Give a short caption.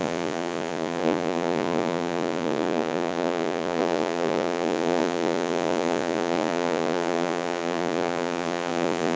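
Surf washing onto a sandy beach: a steady rushing noise that swells and eases slowly.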